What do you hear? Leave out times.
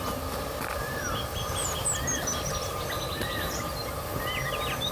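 Several wild birds chirping and calling in quick, short notes throughout, over a steady faint hum and a low background rustle.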